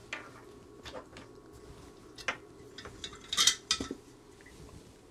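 Scattered sharp metallic clicks and clinks of the finned Bird power attenuator and its coax connectors being handled, the loudest cluster about three and a half seconds in, over a faint steady low hum.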